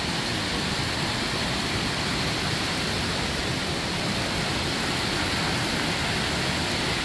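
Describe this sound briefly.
Manavgat Waterfall, a wide, low cascade on the river: water rushing steadily over the falls, a deep, even rush that does not change.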